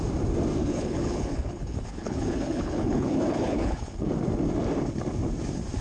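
Wind rushing over an action camera's microphone during a fast snowboard descent, mixed with the board scraping and hissing over packed snow. The noise swells and dips every couple of seconds as the rider turns.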